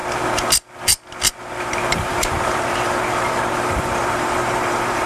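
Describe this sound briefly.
A steady mechanical hum over a constant noise bed.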